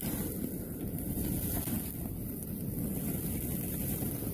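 Open charcoal fire burning under chicken on a grill grate: a steady low rumble with a few faint crackles.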